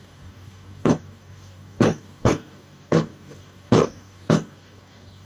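Steel claw-hammer head knocked down onto a wooden workbench seven times, sharp separate knocks at an uneven pace. It is being centred on its newly fitted solid iron handle.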